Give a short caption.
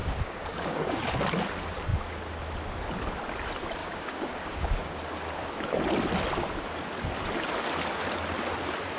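Fast river water rushing through shoals around a kayak, with irregular splashes from paddle strokes and chop against the hull.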